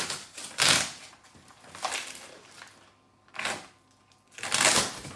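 A small blade slicing through packing tape and cardboard on a shipping box, with the cardboard scraping and tearing as the flaps are worked open, in about five rough bursts.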